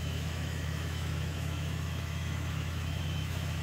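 Handheld vibration device pressed against the patient's chin, giving a steady low hum; the vibration is used to dull the pain of the lip-filler needle.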